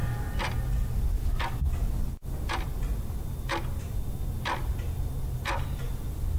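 Clock ticking about once a second over a low steady rumble. The sound drops out for an instant about two seconds in.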